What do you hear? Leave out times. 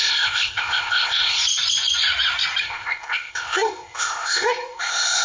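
Cockatiel chirping and calling over and over.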